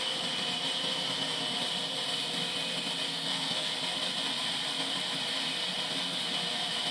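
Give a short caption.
Band sawmill running steadily, its blade cutting through a large log, with a high-pitched hiss over a steady machine hum.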